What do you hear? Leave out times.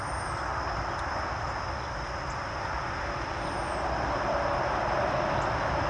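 Outdoor background with a steady high insect drone and a constant hiss.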